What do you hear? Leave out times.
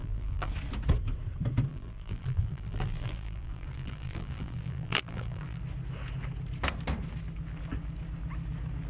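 A vehicle engine running, heard as a steady low drone, with indistinct voices and scattered knocks over it.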